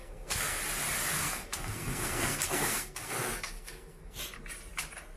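Carpet groom rake dragged through freshly cleaned carpet pile in a series of rubbing strokes with short breaks between, grooming the pile upright after cleaning.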